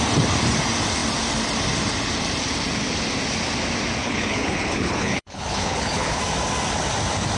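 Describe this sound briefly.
Tram running on its rails along a snowy street among car traffic.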